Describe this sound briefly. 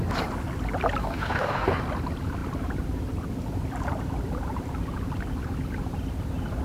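Steady low hum of a boat engine over a faint wash of water.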